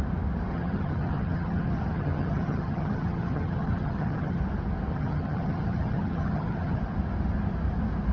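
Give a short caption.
Steady low rumble and rushing of an E5-series Shinkansen car running at speed, heard from inside the passenger cabin.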